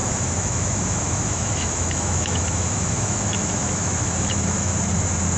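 Steady high-pitched insect chorus over a low steady rumble, with a few short high ticks in the middle, the sharpest about two seconds in.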